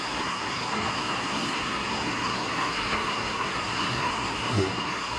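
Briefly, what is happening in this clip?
Steady rushing of moving air from a running fan, even in level with a few faint steady tones in it.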